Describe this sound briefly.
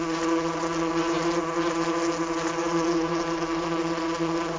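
A swarm of yellowjackets buzzing around their paper nest: a steady, many-winged drone with one clear hum at its core.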